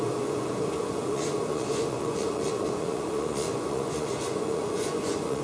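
Dry-erase marker squeaking and scratching on a whiteboard in a string of short drawing strokes, over a steady room hum.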